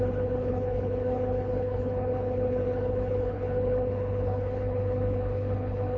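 Tractor-driven feed mixer wagon running steadily while loaded with feed: an even machine hum with a strong steady tone and fainter overtones.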